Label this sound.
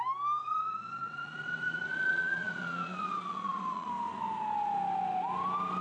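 siren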